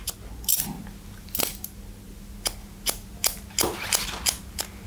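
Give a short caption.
Hairdressing scissors snipping into wet hair.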